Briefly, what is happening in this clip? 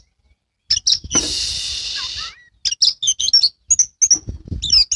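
Oriental magpie-robin (kacer) singing in its cage.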